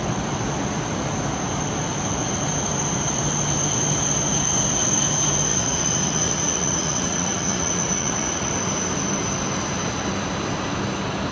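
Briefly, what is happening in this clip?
E5 series Shinkansen pulling into the platform and slowing past at close range.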